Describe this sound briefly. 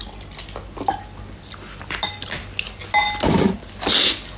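A person biting and chewing crispy pork belly (moo krob) close to the phone microphone: scattered sharp crunches.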